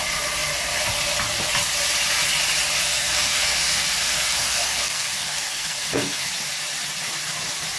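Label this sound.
frying meat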